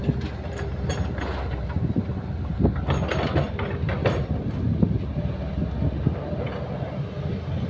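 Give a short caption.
Diesel engines of a hydraulic excavator and a dump truck running steadily, with knocks and clanks as soil and rock go into the truck's steel bed in the first part.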